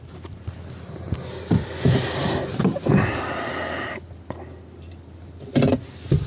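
A car's power window motor whirs for about two seconds, with a short break, and stops suddenly, with clicks around it. A couple of knocks follow about six seconds in.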